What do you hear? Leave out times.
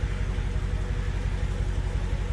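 Car engine idling, heard from inside the cabin with the window down: a steady low rumble.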